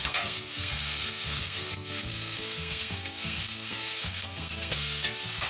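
Onions and roasted butternut squash and apple sizzling in hot coconut oil in a stainless steel saucepan while being stirred, with a few short scrapes and knocks against the pan.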